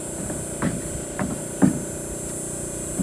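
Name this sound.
footsteps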